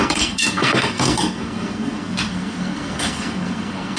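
Kitchen utensils clinking and knocking on a counter and carving board: a quick run of clicks in the first second and a half, then one more knock about four seconds in.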